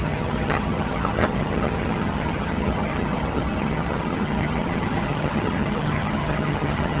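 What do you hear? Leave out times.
Ford Everest TDI turbodiesel engine idling steadily just after starting, heard from inside the cabin.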